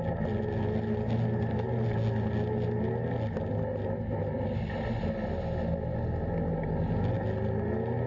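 Can-Am ATV engine running as the quad is ridden, the revs dipping and rising several times, with steady rushing noise from the wheel well.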